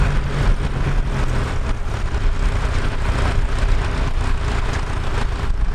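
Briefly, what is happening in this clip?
Tractor engines running, a steady low rumble.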